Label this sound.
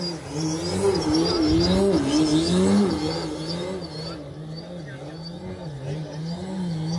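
RC airplane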